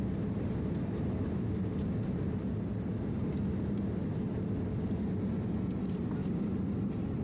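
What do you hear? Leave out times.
Steady drone of a Boeing 787 airliner cabin in cruise, the low rush of engines and airflow.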